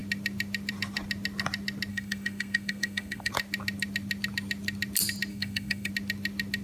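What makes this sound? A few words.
watch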